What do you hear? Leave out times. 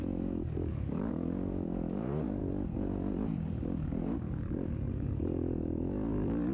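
Enduro dirt bike engine revving hard.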